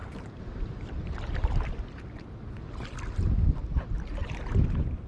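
Double-bladed kayak paddle dipping and splashing as a packraft is paddled, with water dripping off the blades. Gusts of wind rumble on the microphone, swelling a few times.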